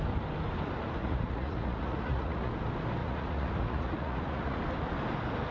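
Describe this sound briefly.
Steady street traffic noise: a continuous rumbling wash of passing vehicles, with no single event standing out.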